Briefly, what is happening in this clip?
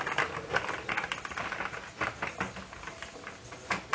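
Plastic henna-powder packet crinkling and crackling in the hands as it is squeezed and shaken empty, a dense run of irregular small crackles.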